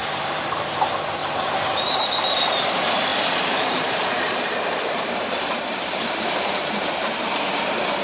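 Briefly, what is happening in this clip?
Metre-gauge intercity passenger coaches rolling past close by: a steady loud rumble of steel wheels on rail with rhythmic clickety-clack over the rail joints.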